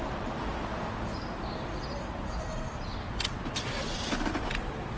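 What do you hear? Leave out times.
City street traffic heard from a moving bicycle: a steady mix of passing cars' engines and tyre noise with wind rumble on the microphone.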